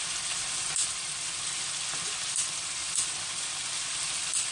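Kitchen scissors snipping five times, sharp short clicks, over food frying in a pan with a steady low sizzle.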